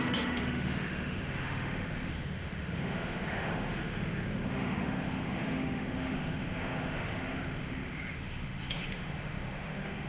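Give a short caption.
Steady low outdoor rumble.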